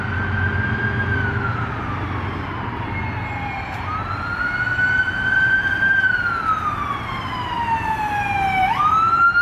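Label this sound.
siren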